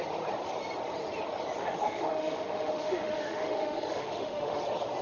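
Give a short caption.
Cabin noise of an SMRT Kawasaki Heavy Industries C151 metro train running between stations: a steady rumble of wheels and running gear.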